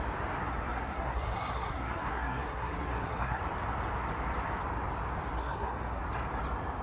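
Steady outdoor background rumble and hiss, with a few faint high bird chirps.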